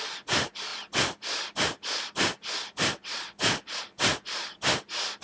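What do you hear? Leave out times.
Bhastrika (bellows breath).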